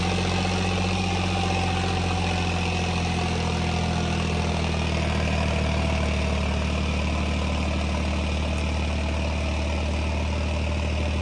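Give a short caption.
John Deere 5105 tractor's three-cylinder diesel engine running steadily.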